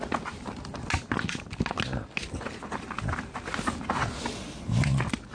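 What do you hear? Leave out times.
Irregular crinkling and clicking noises.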